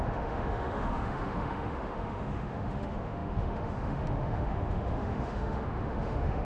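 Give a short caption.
A motor vehicle running, with a steady rush of road and wind noise.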